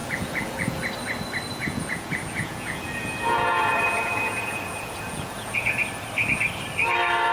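Horn of an approaching CN freight locomotive, heard at a distance: one blast about three and a half seconds in that fades out over a second or so, and a second, louder blast starting near the end.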